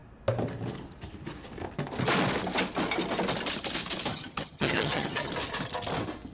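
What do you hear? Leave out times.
A run of irregular crashing and breaking impacts.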